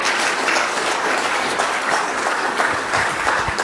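Audience applauding at the end of a talk: many hands clapping at a steady level.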